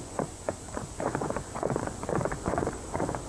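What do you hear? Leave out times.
Horse hoofbeats on open ground.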